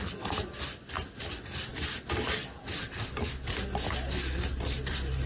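Wooden spoon stirring and scraping broken vermicelli noodles around a nonstick pan as they toast, a rapid rustling scrape of many small strokes that stops shortly before the end.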